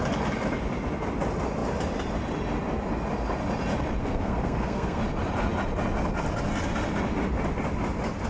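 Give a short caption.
Freight cars of a passing BNSF manifest train (covered hoppers, centerbeam flatcars) rolling by.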